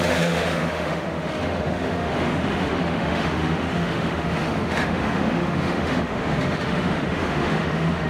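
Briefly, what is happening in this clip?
Engines of several racing quad ATVs running hard as the pack laps a dirt track, a continuous loud drone that swells and eases as the riders come around.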